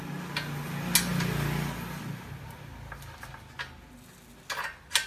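Plastic wrapping rustling with a handful of sharp metal clicks and knocks as a steel auger bit is worked onto an earth auger's gearbox shaft and its retaining pin is fitted. The rustling swells about one and a half seconds in; the clicks fall singly, loudest near the end.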